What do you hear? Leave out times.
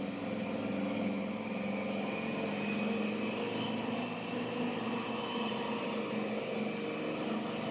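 Class 55 Deltic locomotive D9009 pulling away under power, its twin Napier Deltic two-stroke diesel engines giving a loud, steady drone that slowly rises in pitch as it gathers speed.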